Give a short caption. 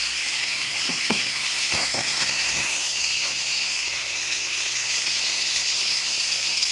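Skinless chicken breasts frying in melted butter in a skillet.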